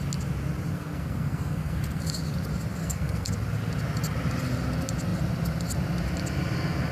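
Light, irregular clicks of typing on a phone's touchscreen keyboard, over a steady low rumble.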